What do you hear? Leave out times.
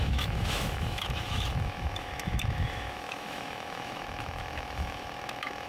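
A wooden Beaver Dam ice-fishing tip-up being handled and set over the ice hole, amid the rustle of a winter jacket.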